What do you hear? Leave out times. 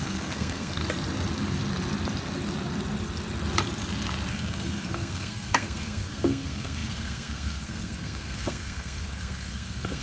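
Chicken drumsticks sizzling steadily in hot oil in an electric skillet, a continuous frying hiss.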